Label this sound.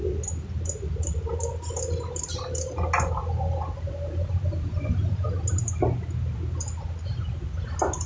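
hand tools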